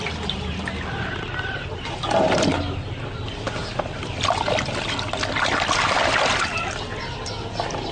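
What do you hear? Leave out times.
Hands swishing and rubbing vegetables in water in a large aluminium basin: steady splashing and trickling.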